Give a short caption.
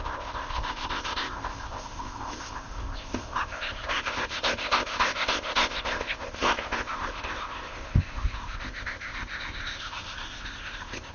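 Several dogs, border collies among them, panting hard after running: a fast, steady rhythm of breaths.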